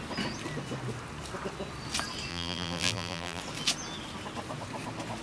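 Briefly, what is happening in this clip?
Kitchen knife chopping fresh green herbs on a wooden cutting board, sharp taps at uneven intervals. Hens cluck and small birds chirp in the background.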